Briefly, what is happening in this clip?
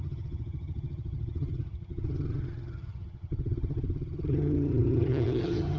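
Royal Enfield Himalayan's single-cylinder engine running as the motorcycle rides a rough dirt track, with clattering from the bike over the uneven ground.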